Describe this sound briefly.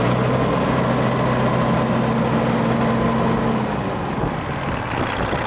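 Diesel engine of a 2005 Peterbilt 379 truck running with the hood tilted open.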